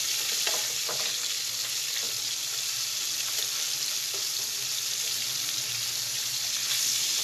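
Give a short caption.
Fish pieces shallow-frying in hot oil in a nonstick wok, giving a steady loud sizzle, with a metal spatula clicking and scraping against the pan now and then.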